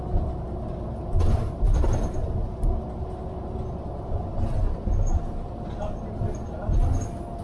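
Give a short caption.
Inside a moving city transit bus: steady low engine and road rumble, with knocks and rattles of the body over bumps in the road.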